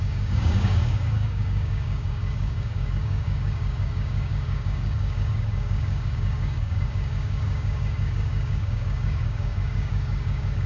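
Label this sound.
car engine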